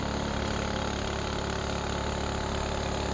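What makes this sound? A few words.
minibike engine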